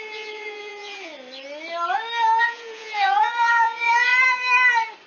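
Domestic cat yowling in one long, drawn-out call that dips low in pitch about one and a half seconds in, then rises and wavers before breaking off about five seconds in.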